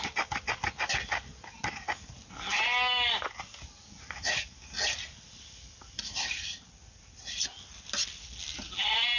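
A goat bleating twice, short wavering calls about two and a half seconds in and again near the end, with sharp clicks and scrapes of a metal spatula against an iron karahi as thick coconut and sugar is stirred.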